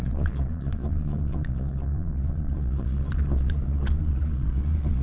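Steady low wind rumble buffeting the microphone, with a few faint clicks and taps as a hook is worked out of a fish's mouth by hand.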